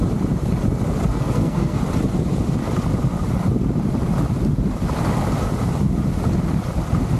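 Steady wind rushing over an Insta360 X3 action camera's microphone as the skier glides downhill.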